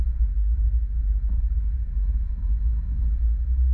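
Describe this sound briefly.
Steady low rumble of a 1990 VAZ 21063 with its 1300cc four-cylinder engine, driving slowly along a rutted dirt track, picked up by a camera mounted outside on the car.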